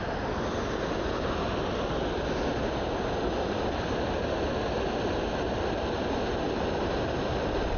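Swollen, muddy floodwater of a river rushing steadily past in a strong current.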